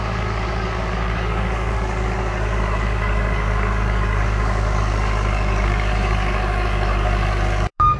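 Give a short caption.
Heavy diesel engine of earthmoving machinery running steadily, broken by two abrupt cuts.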